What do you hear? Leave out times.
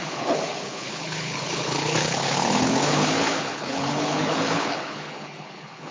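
Yamaha WR450F dirt bike's four-stroke single-cylinder engine revving hard in two long passes, its pitch rising and falling with the throttle and each pass ending in a loud full-throttle stretch, with a quieter lull in between.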